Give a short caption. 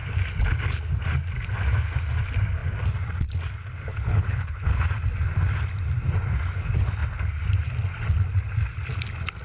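Seawater sloshing and splashing against a paddling surfboard and the action camera on its nose, with a constant low rumble and frequent sharp splashes.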